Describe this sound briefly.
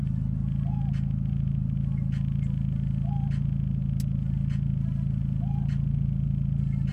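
Car engine idling, heard from inside the cabin as a steady low hum while the car stands still.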